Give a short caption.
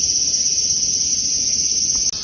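Steady high-pitched chorus of insects, a dense even shrilling.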